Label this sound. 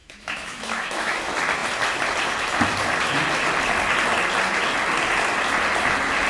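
applause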